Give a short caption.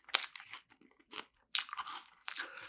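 Close-miked chewing of strawberry rare cheese tart.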